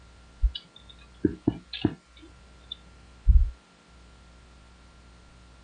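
About half a dozen short, faint clicks of computer keyboard keys over about two seconds, then a single low thump.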